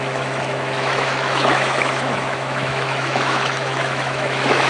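Lake water lapping and splashing at the shoreline around a beached inflatable boat, over a steady low hum.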